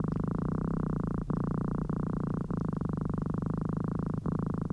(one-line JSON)
{"title": "Hibiscus Rosa Sinensis, Botanical Gardens", "date": "2011-07-09 16:08:00", "latitude": "56.95", "longitude": "24.06", "altitude": "12", "timezone": "Europe/Riga"}